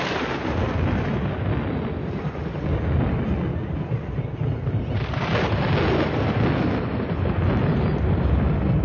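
Wind buffeting a camcorder microphone outdoors: a steady, uneven rumbling hiss with no tones, brightening a little about halfway through.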